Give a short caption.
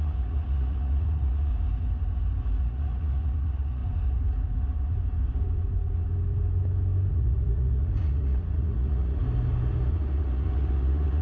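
Vehicle engine running as it drives along, a steady low drone whose pitch slowly drifts up and down.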